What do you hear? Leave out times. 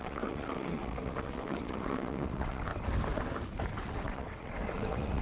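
Decathlon Rockrider XC 100 mountain bike riding fast down a dirt forest trail: tyres rolling over dirt and roots, the bike rattling and clattering over bumps, and wind on the camera microphone.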